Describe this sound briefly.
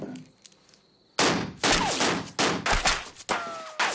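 A brief knock.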